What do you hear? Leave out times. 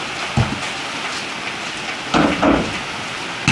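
Steady hiss of rain falling.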